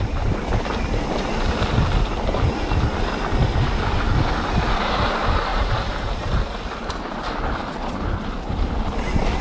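Continuous rumble and rattle of a mountain bike ridden over a rough trail, with irregular knocks from the tyres and frame and wind on the microphone.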